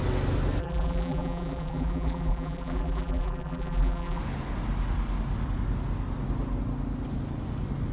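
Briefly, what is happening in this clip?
An engine running steadily with a low, even drone.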